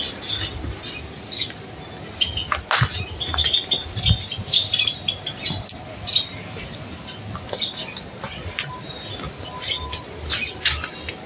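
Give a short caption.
Outdoor insect chorus: a steady high-pitched insect drone with scattered bird chirps.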